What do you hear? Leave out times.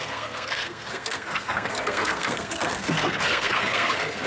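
Branches and twigs scraping and snapping against an open safari vehicle as it pushes off-road through dense bush.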